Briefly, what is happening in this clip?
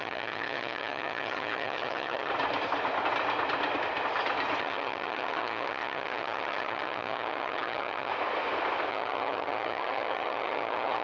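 Steam-hauled train running along the main line.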